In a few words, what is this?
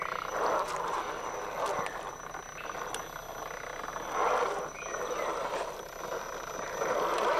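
RC truck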